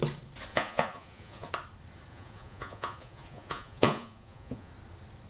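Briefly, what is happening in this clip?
Scattered light clicks and knocks from a PVC pipe and fittings being handled on a wooden board, and from a metal can of PVC cement being unscrewed and its dauber lid lifted off.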